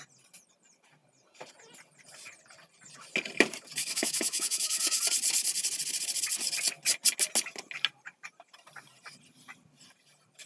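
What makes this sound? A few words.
hand sanding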